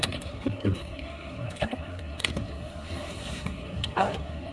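Steady low hum of a boat engine running at idle, with a few faint clicks and knocks scattered through it.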